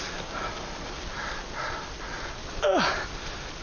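A cyclist breathing hard as he starts pedalling uphill, with one falling groan about three seconds in, over a low rumble of wind on the helmet microphone.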